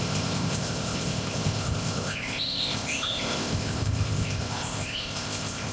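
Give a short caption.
Recorded soundscape played over a theatre sound system.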